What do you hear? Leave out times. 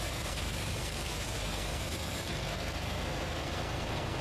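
Sawmill band saw machinery with its drive engine running, a loud, steady low drone.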